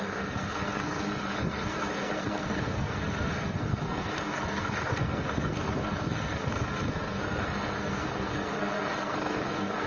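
Helicopter hovering over the valley: a steady rotor and engine drone.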